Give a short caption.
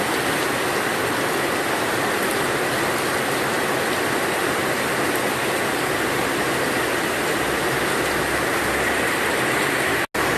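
Heavy tropical rain falling steadily, a constant even hiss, with rainwater runoff streaming over stones on the ground. The sound cuts out briefly a few times.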